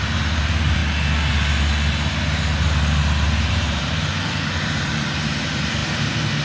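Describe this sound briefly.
Steady low engine drone with a few held low tones.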